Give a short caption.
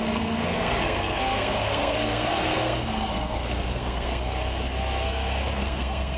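1974 AMC Javelin AMX race car's engine running hard at racing speed, heard from inside the stripped, caged cabin.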